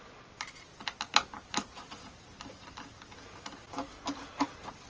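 Hand screwdriver fastening the belt guard on a homemade benchtop planer: a run of light, irregular clicks and taps in small clusters.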